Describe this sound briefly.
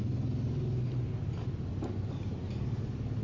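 A steady low rumble, with a few light clinks of a spoon and fork against a plate of rice.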